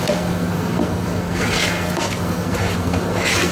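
A long steel ladle stirring thick curry in a large steel pot, with a few scraping swishes, over a steady low hum of kitchen equipment.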